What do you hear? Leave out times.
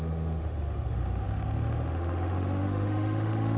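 Two diesel tractors, a John Deere 5050 D and a New Holland 3630, running hard under heavy pulling load in a tug of war.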